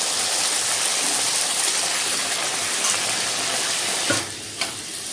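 A puri frying in hot oil in an iron kadai: a steady sizzle that eases a little near the end. There are two short knocks of the metal slotted spoon against the pan about four seconds in.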